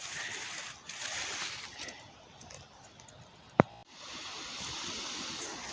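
Soft, even rustling of grass and leaf litter as porcini mushrooms are handled and gathered by hand, with a single sharp click about four seconds in.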